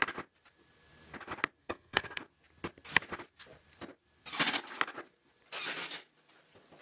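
Hand chisel paring the inside of a plywood mortise: a run of short scraping cuts and small clicks, enlarging the mortise so a leg will fit.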